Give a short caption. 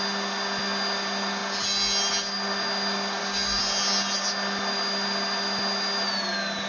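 Table saw running steadily, with a few short bursts of cutting as a small wooden block is fed through the blade along the fence.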